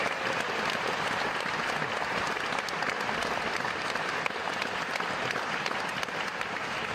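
Theatre audience applauding, a dense, steady clatter of many hands clapping.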